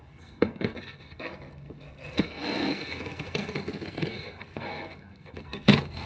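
A box cutter slicing along the packing tape of a cardboard box: a scraping cut of a few seconds, with a few sharp knocks against the cardboard.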